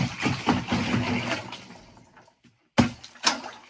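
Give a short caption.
A hammer chopping and breaking the ice floating in a chest-freezer ice bath.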